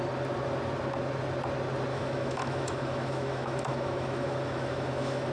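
Scattered light clicks and taps of hands and fittings on a newly fitted car battery, over a steady low hum; the sharpest click comes about three and a half seconds in.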